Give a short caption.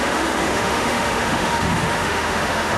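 Heavy trucks running at low speed with a steady engine rumble.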